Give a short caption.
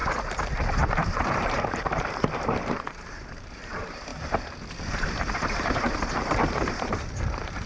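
Mountain bike descending a rough dirt trail: tyres rolling over dirt and stones, the bike rattling over bumps, with rushing noise that surges and eases.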